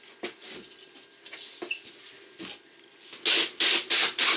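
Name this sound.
hand tool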